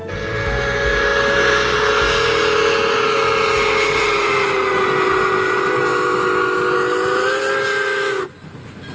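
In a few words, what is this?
steam train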